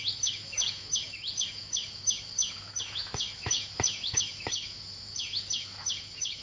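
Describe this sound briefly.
Forest wildlife chirping.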